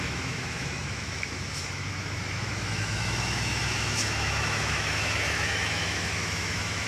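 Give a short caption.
Loaded cargo trucks' diesel engines and tyres passing one after another through a sharp bend.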